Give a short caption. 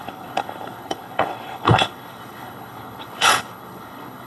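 Handling noise from an AK-pattern pistol with a folding brace.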